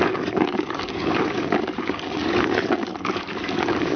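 Boilies, sweetcorn and hemp seed rattling and clattering in a plastic bait bucket as a bait spoon stirs and scoops through them, a dense run of many small knocks that starts suddenly.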